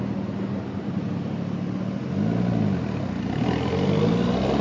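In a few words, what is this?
car engine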